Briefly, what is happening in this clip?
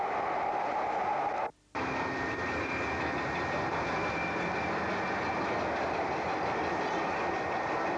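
Steady running noise inside a Docklands Light Railway light-rail car in motion.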